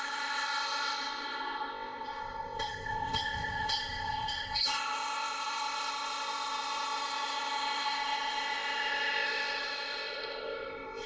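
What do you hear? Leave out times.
GP38-2 diesel locomotive approaching with a low rumble.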